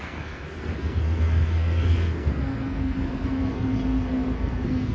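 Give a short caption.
Street traffic.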